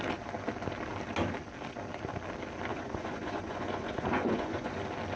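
Thick carrot halwa simmering and bubbling in a frying pan, with a silicone spatula stirring through it at first, and two sharper clicks.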